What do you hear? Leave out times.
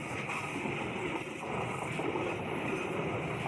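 Argo Parahyangan passenger train approaching and passing close by.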